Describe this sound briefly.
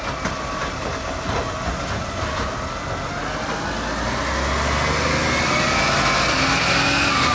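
Volvo side-loader recycling truck's diesel engine pulling away and passing.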